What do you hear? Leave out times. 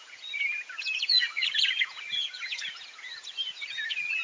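Many birds chirping and chattering at once in a dense, continuous chorus of short notes.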